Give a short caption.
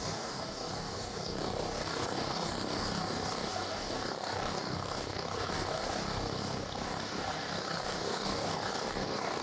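Air-ambulance helicopter with a ducted fenestron tail rotor.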